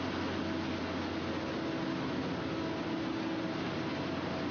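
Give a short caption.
Ship's engine room machinery running: a loud, steady drone with several constant hums.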